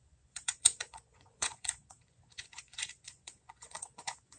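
Small metal parts of a model piston engine kit clicking and tapping as they are fitted together by hand: a run of faint, irregular light clicks starting about half a second in.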